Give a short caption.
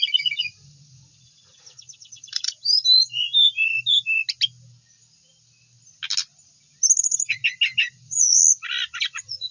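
Brown-chested jungle flycatcher singing in repeated bouts of quick rattling trills and short chirped phrases.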